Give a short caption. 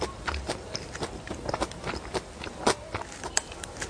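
Eating utensil clicking and clinking against ceramic plates of instant noodles, mixed with close-miked eating sounds, as a run of many short sharp ticks.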